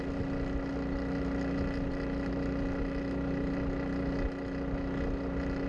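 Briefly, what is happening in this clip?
Detroit Diesel 6-71 two-stroke diesel in a 1950 GMC 970 truck, running steadily at road speed.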